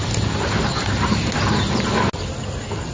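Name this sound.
pouring water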